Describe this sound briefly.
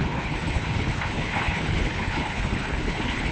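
Steady street traffic noise: a constant low rumble and hiss of cars.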